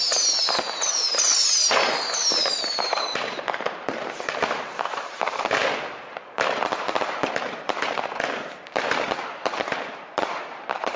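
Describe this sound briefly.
New Year's Eve fireworks going off: a stream of sharp bangs, pops and crackle.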